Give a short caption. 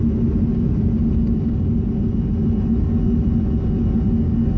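Boeing 737-300's CFM56 jet engines heard from inside the cabin during a rolling takeoff.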